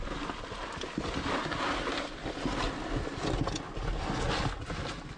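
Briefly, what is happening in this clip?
Continuous rustling and scraping of a caver's oversuit and gear moving close to the microphone, with uneven bumps and a low rumble of handling noise.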